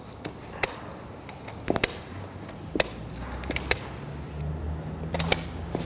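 Aluminium telescopic ladder (Hailo Profiline T400) being pulled out section by section, each rung clicking sharply as it locks into place, roughly once a second.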